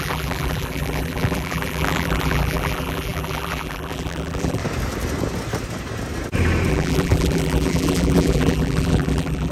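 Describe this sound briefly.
Off-road buggy driving along a dirt track.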